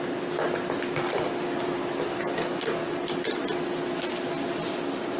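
One-handed bar clamps being squeezed tight onto a wooden chair seat frame to hold a glued plywood panel, giving a handful of sharp clicks and knocks between about a half and three and a half seconds in, the loudest about half a second in. A faint steady hum runs underneath.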